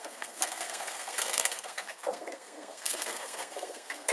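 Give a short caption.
A flock of Vouta pigeons cooing together in an enclosed loft, with many scattered sharp clicks and the occasional flutter of wings.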